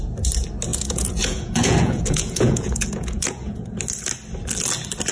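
Clear plastic shrink-wrap on a small product box crinkling and tearing as it is cut with scissors and peeled away, in a run of irregular crackles that are loudest about one and a half seconds in.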